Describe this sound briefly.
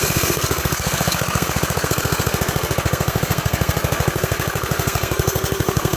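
1980 Locke Model 70 triplex reel mower running steadily under its own drive, its engine firing in an even, rapid beat while the three reels cut grass.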